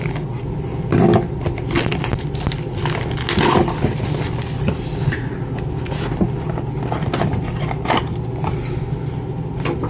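Packaging crinkling and tearing as a Magic: The Gathering prerelease kit box is opened by hand, in a few loud bursts during the first four seconds, then lighter clicks and rustles of the cardboard box being handled.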